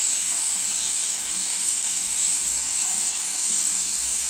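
Marinated chicken tikka pieces shallow-frying in hot oil in a flat pan: a steady, even sizzle.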